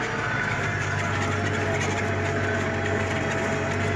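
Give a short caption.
Tractor engine running steadily under load, heard from the cab, while it pulls a tillage implement through the soil.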